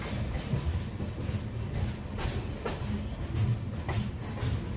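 Pushpak Express passenger train running along the track: a steady low rumble with short clacks of the wheels over rail joints at irregular intervals.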